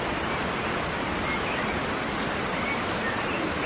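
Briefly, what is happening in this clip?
Open-air ambience with birds calling.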